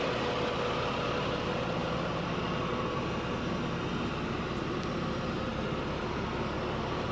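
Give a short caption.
A steady engine hum with no changes in speed, under outdoor background noise.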